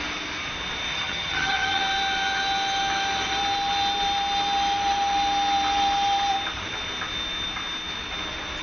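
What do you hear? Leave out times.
Metalworking machine tool running with its spindle turning: a steady hiss and rumble.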